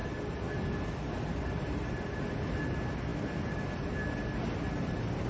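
Passenger train moving along a station track: a steady rumble with a faint, thin high whine that comes and goes.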